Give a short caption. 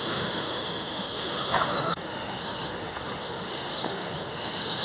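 Riverside ambience.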